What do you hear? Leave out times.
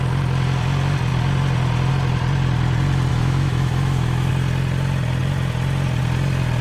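2020 BMW S 1000 XR's inline-four engine, warm, running through its stock Euro 5 silencer.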